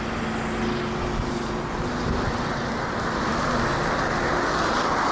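A car approaching and passing close by: its noise swells from about halfway through and is loudest as it goes past at the end.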